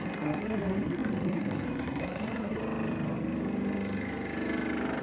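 Electric paddle powder mixer running steadily, its motor humming as the agitator churns dry detergent powder in the steel trough.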